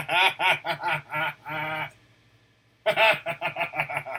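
A man laughing heartily in two bouts of quick, pulsing 'ha-ha' beats, the second starting a little under three seconds in.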